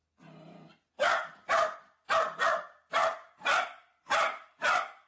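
Corgi puppy barking repeatedly: a short low growl, then about nine sharp, high barks roughly half a second apart.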